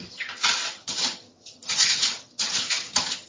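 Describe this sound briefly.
Loose coins clinking and jingling as a hand sorts through a heap of them in a plastic bowl and sets them down on the table to count.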